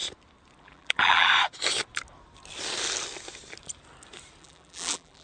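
Bites into a crispy fried chicken thigh, with crunching and chewing in short, sharp bursts; the loudest crunch comes about one and a half seconds in.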